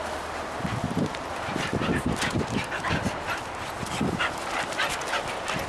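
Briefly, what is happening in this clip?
Australian Cattle Dog and Norwegian Elkhound playing together.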